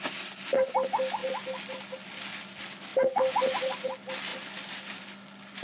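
Plastic carrier bag rustling as it is handled. Over it, three times, comes a short run of quick, evenly spaced pulses that fades out, about every two and a half seconds.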